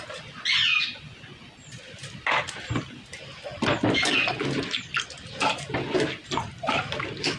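Scattered clinks and knocks of steel kitchenware, with water sloshing and dripping as diced radish is scooped by hand from a steel bowl of water. The clatter gets busier from about halfway through.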